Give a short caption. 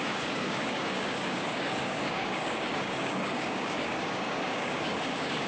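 Napkin paper machine's colour printing unit running, its ink and printing rollers turning with a steady, even mechanical noise.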